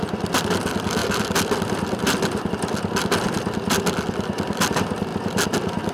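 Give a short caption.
Small engine of a railroad motorcar running steadily as it travels along the track, with frequent sharp clicks of the wheels passing over rail joints.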